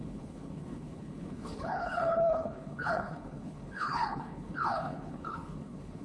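Chihuahua puppy whining and crying at being left alone: one longer cry about one and a half seconds in, then three or four shorter whines that fall in pitch.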